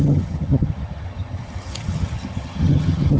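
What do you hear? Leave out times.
Low, gusty rumble of wind on the microphone beside the railway.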